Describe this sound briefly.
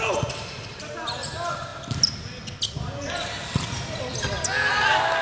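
Volleyball being played in a gym: sharp knocks of the ball being hit and landing, with players shouting several times over background chatter.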